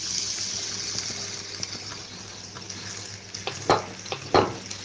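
Diced cucumber dropped into hot tempering oil, sizzling loudly as it lands and then easing to a softer fry. Two sharp metal clinks of the steel spatula against the pan come about four seconds in.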